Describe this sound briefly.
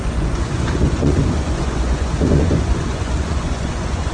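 Low, steady background rumble with a few faint, soft thumps of bare feet stepping and shifting on a wooden floor.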